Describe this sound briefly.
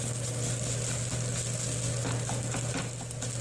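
Kimchi fried rice sizzling in a non-stick wok while a wooden spoon stirs and scrapes it.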